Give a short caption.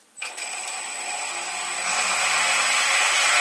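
A few clicks from the controller's keypad.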